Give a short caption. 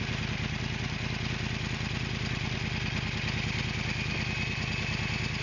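2009 Yamaha R1 crossplane inline-four with a custom carbon exhaust.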